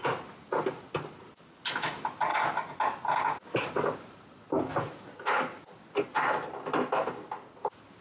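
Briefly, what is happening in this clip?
Irregular clicks, knocks and rattles of plastic and metal parts on a Revox B77 reel-to-reel tape deck being handled and fitted back into place as its front panel and head cover are reinstalled.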